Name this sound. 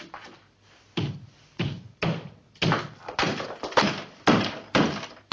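plaster ceiling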